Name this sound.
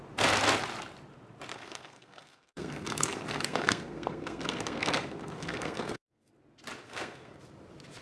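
plastic bag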